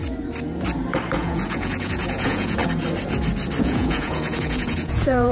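A nail buffer block rubbed quickly back and forth over a false fingernail, a fast run of rasping strokes, with two sharp clicks a little over half a second in. The strokes stop near the end, where a woman starts talking.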